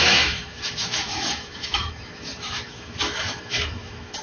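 Kitchen knife cutting open a green papaya on a cutting board: a sharp knock right at the start, then quieter scraping and light taps as the blade works through the fruit.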